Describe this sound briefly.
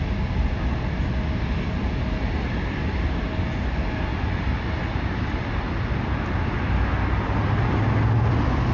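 Jet airliner's engines swelling as the aircraft approaches.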